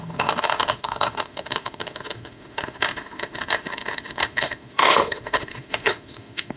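A quick run of small metal-and-plastic clicks as a nut driver loosens the fastener on a Briggs & Stratton lawn mower's plastic air filter cover, then a louder single clack about four and a half seconds in as the cover comes open, and one more click near the end.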